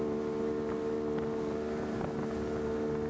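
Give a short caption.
Motorboat engine running steadily at speed, with water rushing and splashing against the hull and wind buffeting the microphone.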